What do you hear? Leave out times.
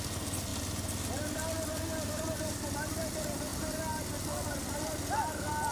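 Men shouting and calling over a steady low drone of motorcycle engines running alongside racing bullock carts.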